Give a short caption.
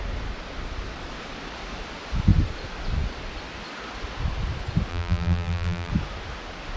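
Gusty wind buffeting the microphone in irregular low rumbles, over the faint steady rush of river water.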